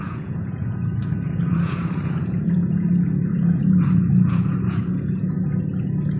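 Small electric toy RC rock crawler's motor and gearbox whirring steadily as it crawls slowly along a log, a little louder in the middle. Short higher rustling noises come every second or so, over a thin steady high tone.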